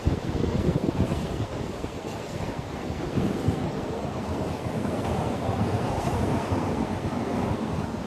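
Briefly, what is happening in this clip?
Street ambience with wind on the microphone.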